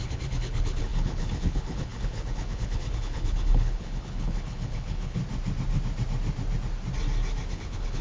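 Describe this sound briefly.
Black Prismacolor colored pencil scratching on paper in quick, small strokes as it fills in a dark area.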